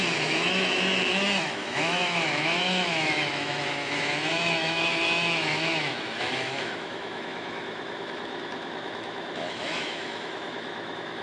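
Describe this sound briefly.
A chainsaw running at high revs.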